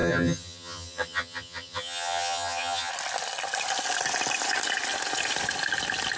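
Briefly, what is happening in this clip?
Food frying in a pot over a campfire.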